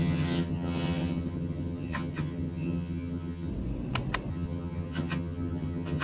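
Laptop mouse-button clicks, several in quick pairs, over a low steady background hum.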